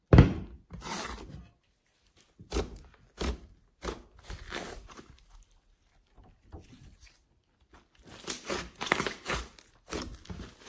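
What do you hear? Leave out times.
Hands squeezing, stretching and folding a large mass of glossy slime in a glass dish: bursts of crackling and clicking.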